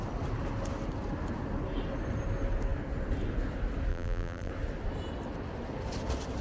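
City street ambience: a steady low rumble of traffic and road noise, with a few faint high chirps and a brief clicking rattle near the end.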